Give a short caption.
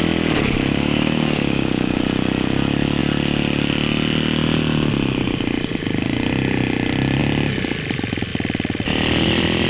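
Laser 80 four-stroke glow engine on a large model Fokker Eindecker running.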